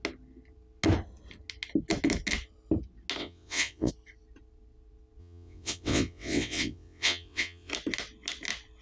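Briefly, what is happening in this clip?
Small hand tools clicking, tapping and scraping against a smartphone's internals while the glued-in battery is worked loose.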